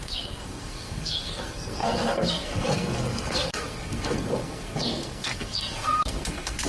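Birds chirping: short high chirps scattered through, with a few lower calls in between.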